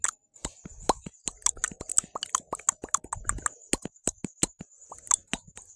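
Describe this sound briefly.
Mouth sounds: rapid, irregular wet clicks and pops from the lips and tongue, over a steady high hiss.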